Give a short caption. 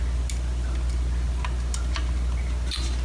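Small scattered clicks and taps of a hand screwdriver working small screws into a hard-drive mounting bracket.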